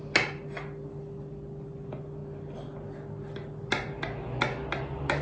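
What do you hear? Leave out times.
Kitchen knife clicking against the bottom of a glass baking dish as it is worked through a soft chilled cocoa pudding cake.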